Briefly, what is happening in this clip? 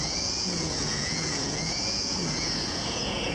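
Engine-powered brush cutter running at high speed while cutting grass.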